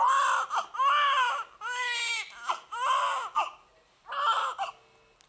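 Newborn baby crying just after birth, five wailing cries each about a second long with short gaps for breath between them.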